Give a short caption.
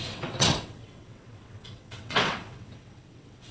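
Cloth rustling in a few short swishes as a piece of fabric is lifted and moved.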